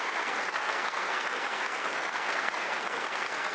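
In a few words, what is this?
applause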